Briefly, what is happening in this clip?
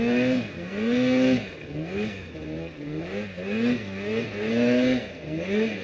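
Polaris Pro RMK snowmobile's two-stroke engine revving up and down as it is ridden through deep powder.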